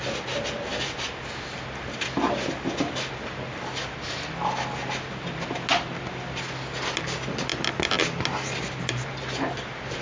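Small knife peeling a green vegetable by hand: soft scraping strokes of the blade, then a run of sharp clicks in the second half as it cuts through. A steady low hum runs underneath.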